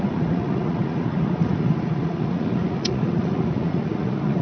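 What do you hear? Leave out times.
Car engine and tyre noise heard from inside the cabin while driving.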